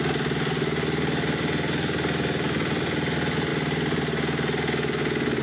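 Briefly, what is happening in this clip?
Honda CRF250R dirt bike's single-cylinder four-stroke engine idling steadily on the stand.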